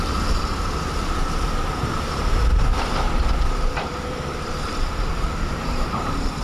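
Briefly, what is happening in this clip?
LiuGong 4180 motor grader's diesel engine running under load as its blade drags through loose soil.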